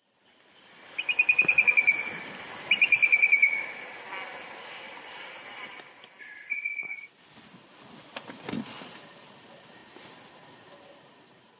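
Steady high-pitched insect trilling, with two loud, quick descending trills from a bird in the first four seconds and a short whistled note near the middle. There is a soft low thud about three quarters of the way through.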